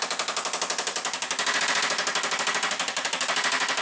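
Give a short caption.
Yoder power hammer running, its dies pounding a sheet-metal fender panel in rapid, continuous strokes as the panel is shrunk.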